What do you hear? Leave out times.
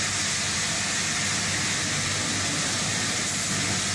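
BMH BOS-S CNC cross-cut wood saw running with a steady, loud hissing machine noise.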